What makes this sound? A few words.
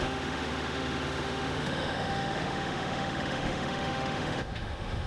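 boat engine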